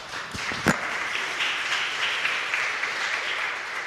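Audience applauding, building up about half a second in and fading away near the end, with one sharp knock about a second in.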